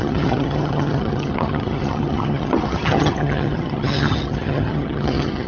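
Wind and sea noise around a small open boat in rough weather, a steady rushing with wind on the microphone. There are a couple of sharp knocks about three seconds in.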